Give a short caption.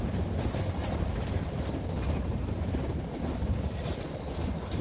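Triple-headed diesel-electric freight train passing close beneath.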